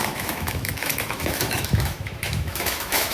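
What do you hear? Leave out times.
Plastic snack wrappers crinkling and crackling as small packets are torn open and emptied into a bowl, in quick irregular clicks.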